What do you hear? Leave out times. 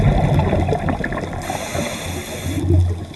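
Scuba diver's breathing heard underwater through the camera.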